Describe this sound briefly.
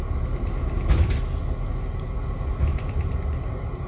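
Greyhound coach heard from inside the cabin while driving: a steady low rumble of engine and road noise.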